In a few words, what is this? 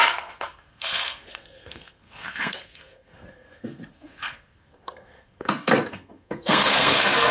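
power drill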